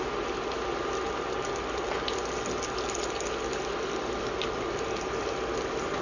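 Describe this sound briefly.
Breaded tilapia fillets deep-frying in oil in a cast-iron skillet: a steady sizzle with scattered small pops and ticks, over a faint steady hum.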